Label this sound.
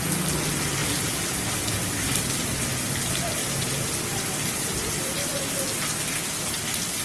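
rain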